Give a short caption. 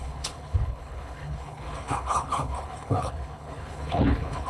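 Kitchen knife cutting raw chicken breast on a wooden cutting board: a few scattered knocks of the knife on the board.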